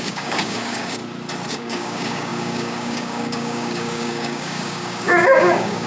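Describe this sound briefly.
Malamute splashing and pawing at the water in a plastic kiddie pool in irregular strokes.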